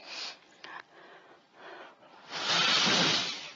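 A person blowing one long puff of breath at a paper pinwheel, starting about two and a half seconds in and lasting about a second.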